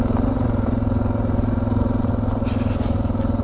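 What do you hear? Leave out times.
Single-cylinder dual-sport motorcycle engine running at a steady, even speed while riding.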